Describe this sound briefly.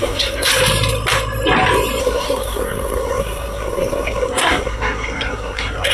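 JCB 3DX backhoe loader's diesel engine running steadily under hydraulic load while the backhoe digs and loads soil.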